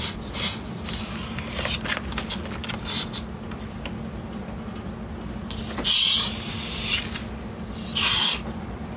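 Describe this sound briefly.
Two ferrets play-fighting: a handful of short hisses.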